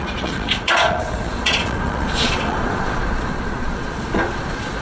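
Metal clinks and taps at an open pit barrel cooker as wired temperature probes are pulled out of hanging chickens: one ringing clink about a second in, then a few softer ticks.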